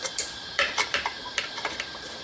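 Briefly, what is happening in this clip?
Screwdriver working at a hard-to-reach screw under a homemade Stirling engine's diaphragm: irregular small metal clicks and taps as the tip catches and slips on the screw and the metal parts around it.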